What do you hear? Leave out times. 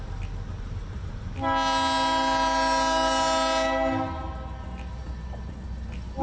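Pickens Railway diesel locomotive blowing its multi-tone air horn: three long blasts.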